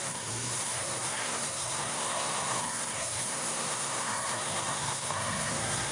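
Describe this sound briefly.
Petrol chainsaw running while it cuts wood, its engine pitch rising and falling continuously as the load changes.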